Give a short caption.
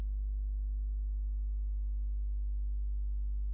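Steady electrical mains hum, a strong 50 Hz buzz with a ladder of evenly spaced overtones, unchanging throughout.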